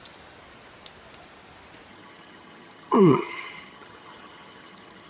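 A few faint, brief plastic clicks as a Beyblade launcher and its grip support are handled and twisted to unlock them. About two and a half seconds in comes a short, louder vocal sound from a man, falling in pitch.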